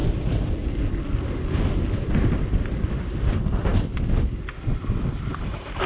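Wind buffeting the microphone of a mountain bike rolling over a gravel dirt trail, with tyres crunching and scattered short rattles and clicks from the bike.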